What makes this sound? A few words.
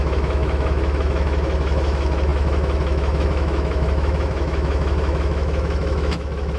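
tractor engine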